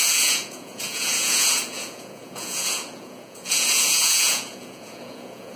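A person breathing hard, four loud breathy exhalations about a second apart: panting to recover after an exercise set.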